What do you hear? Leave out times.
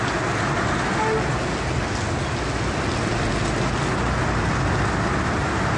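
Heavy downpour: a steady, even hiss of rain pounding on the street and parked cars.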